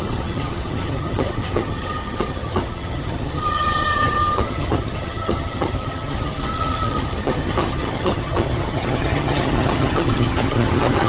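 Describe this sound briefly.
Diesel-hauled passenger train running past.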